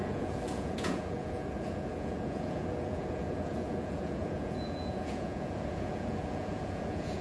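Steady low rumbling background noise, with a couple of faint clicks about half a second in.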